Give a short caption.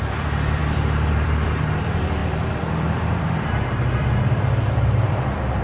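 City street traffic.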